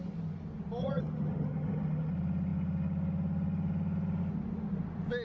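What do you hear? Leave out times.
Turbocharged Fox-body Ford Mustang's engine running, heard from inside the cabin while driving.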